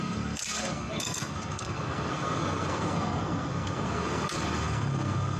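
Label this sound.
metal parts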